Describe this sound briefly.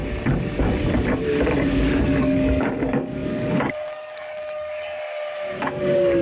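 Clinks and scraping of a wrench and brass pipe fittings being worked loose from a boiler heat exchanger clamped in a vise.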